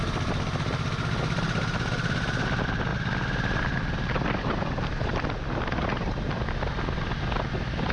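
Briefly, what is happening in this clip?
Honda Shadow Sabre's 1100 cc V-twin engine running steadily at road speed, with wind buffeting the microphone.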